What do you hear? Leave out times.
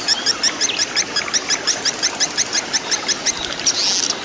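Birds chirping over the steady rush of a stream running over rocks. A fast, evenly repeated high chirping goes on throughout, with other shorter calls in between.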